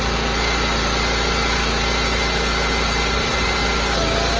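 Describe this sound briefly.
Gas engine of an Eastonmade Ultra hydraulic log splitter running steadily while it forces a large white oak block through the wedge. A few sharp cracks and knocks of the wood splitting and pieces dropping stand out.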